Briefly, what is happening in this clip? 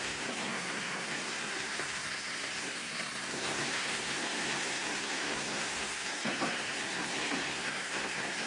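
Glazed chicken drumsticks sizzling in oil in a grill pan over a gas burner.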